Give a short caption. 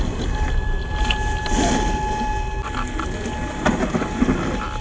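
HG P408 RC crawler's brushed 550 motor and gearbox running with a steady whine, over low rumble and scattered clicks from the truck working across rough ground.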